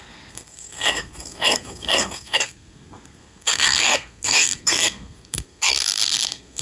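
Cotton swab scrubbing in the pivot hole of a folding knife's handle scale and steel liner: a series of short, faint scratchy rubs, the strokes growing longer in the second half. The swab is working grit of beach sand out of the pivot area.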